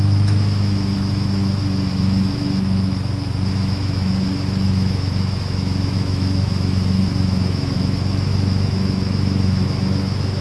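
A distant lawn mower engine running steadily, heard as a low hum that swells and fades a little, with a steady high-pitched insect trill over it.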